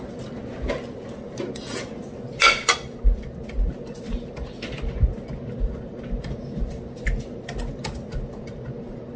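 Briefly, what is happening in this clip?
Light clicks and taps of a metal spoon and fingers against a ceramic plate during a meal, scattered and irregular.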